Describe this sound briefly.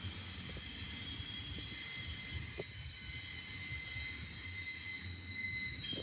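Loaded double-stack container well cars rolling past on steel rails: a steady low rumble with high-pitched wheel squeal.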